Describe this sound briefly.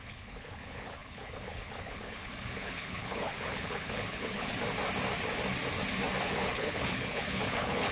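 Drum-type dog treadmill turning under a running dog.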